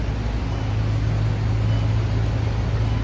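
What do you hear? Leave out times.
City bus engine idling with a steady low hum that swells at times, amid bus-interchange vehicle noise.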